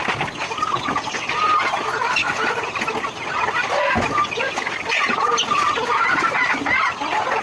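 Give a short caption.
A flock of native chickens clucking and calling continually while feeding, with scattered short clicks.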